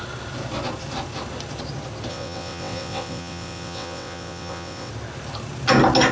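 Small hand tools and steel leader wire being handled on a workbench, with faint scattered ticks. About six seconds in, a loud brief clatter of metal tools knocking together.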